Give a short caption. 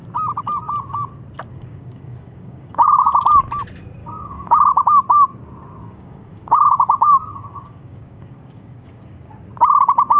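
Zebra dove (perkutut) singing.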